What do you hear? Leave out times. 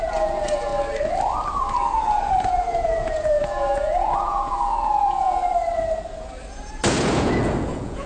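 Police vehicle siren wailing.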